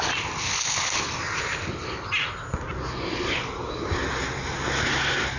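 Footsteps and rustling of someone walking through dry grass and undergrowth: a few crackling steps in the first second and a half, then quieter rustles.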